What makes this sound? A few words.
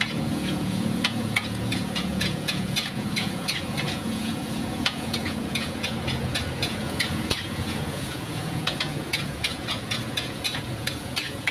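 wok spatula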